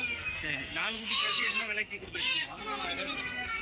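Goats bleating amid people talking, with a few sharp, high calls in the second half.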